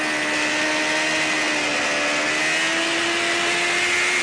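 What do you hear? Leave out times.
A sportbike's engine at high revs on a race track, running without a break, its pitch rising and falling as the rider accelerates, shifts and brakes.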